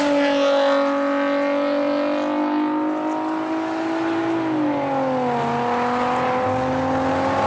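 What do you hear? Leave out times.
Several high-performance sports cars accelerating hard past one after another, engines revving up through the gears with sharp drops at each shift and falling in pitch as each car goes by.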